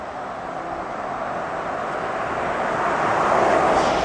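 A vehicle passing by, its noise growing steadily louder and peaking near the end.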